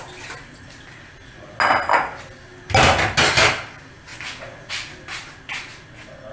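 Kitchen dishes and utensils clattering and clinking in two short bursts, about one and a half and two and a half seconds in.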